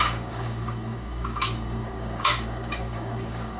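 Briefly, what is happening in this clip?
A handful of light clicks and clinks from an office chair's metal seat plate and tilt mechanism being handled and turned over.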